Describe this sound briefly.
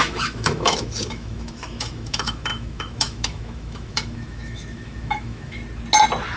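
Light metallic clinks and clicks as a cleaned EGR channel plate is fitted back over the studs on the intake manifold.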